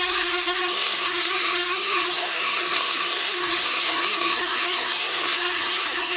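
LEJIEYIN electric high-speed grain grinder running at full speed, its blades milling whole oats into fine oat flour. It makes a loud, steady motor whine over an even rushing noise.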